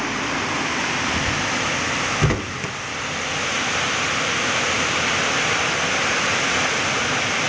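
Heavy rain and storm wind, a loud steady rushing hiss, with a single thump a little under two and a half seconds in.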